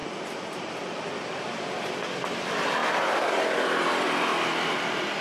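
A motor vehicle passing: its sound swells about two and a half seconds in, peaks and fades away, over steady background noise. A single sharp click comes just before the swell.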